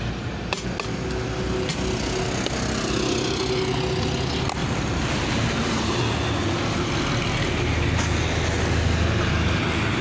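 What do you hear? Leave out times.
Roadside traffic: vehicle engines running steadily.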